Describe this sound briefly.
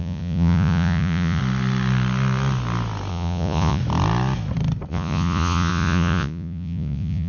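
Yamaha Raptor 700 sport ATV's single-cylinder four-stroke engine revving hard and easing off again and again as the quad is ridden up and over sand hills, its pitch climbing and dropping with each burst of throttle.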